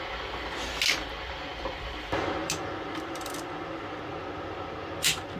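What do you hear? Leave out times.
Sharp metallic clicks and clinks of hand tools working on a pit bike's engine casing, scattered irregularly.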